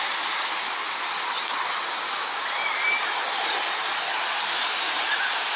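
Ocean surf breaking on a sandy beach: a steady rushing hiss of waves and foam.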